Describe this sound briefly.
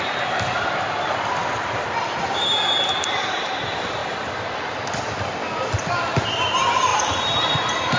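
Indoor volleyball play on a hardwood court: a volleyball being hit and bouncing, sneakers squeaking in short high chirps, and voices of players and spectators, all echoing in a large gym.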